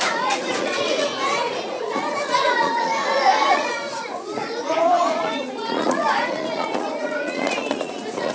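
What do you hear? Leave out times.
Many children's voices talking and calling out over one another, with a few short knocks among them.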